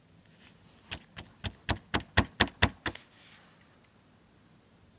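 Small carburetor part knocked repeatedly against a hard surface to shake out dirt: about nine sharp taps, roughly four a second, over about two seconds.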